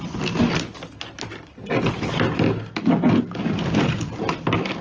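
Wires of a Ford 5.0 EFI wiring harness rustling and scraping against each other as cut wires are pulled out through the bundle, with irregular clicks and taps.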